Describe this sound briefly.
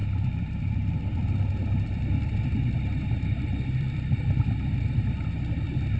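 Underwater scooter's motor and propeller running steadily underwater: a constant low drone with a faint higher whine above it.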